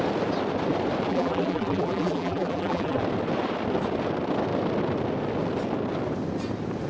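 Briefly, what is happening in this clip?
Steady rush of water and wind from a boat under way.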